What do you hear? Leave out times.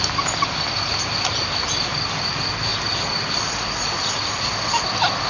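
Outdoor yard ambience: a steady high-pitched pulsing chirr, like insects, runs throughout over a faint background hum, with a few scattered faint ticks and rustles.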